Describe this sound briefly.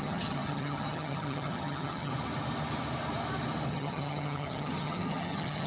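Caterpillar 320C hydraulic excavator's diesel engine running steadily under work.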